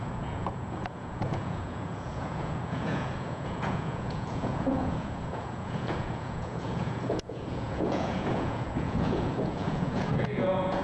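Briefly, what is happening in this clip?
Two jujutsu practitioners grappling on mats: gi fabric rustling and bodies shifting and thumping against the mat.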